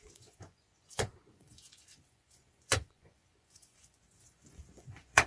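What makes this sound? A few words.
knocking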